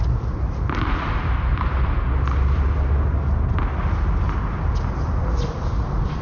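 Tennis rally: a few sharp pops of the ball being struck by rackets and bouncing on the court, the loudest about half a second in, over a steady low rumble.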